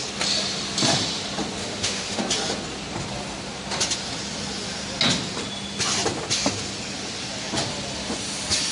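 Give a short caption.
Kitchen towel roll bundle packing machine running.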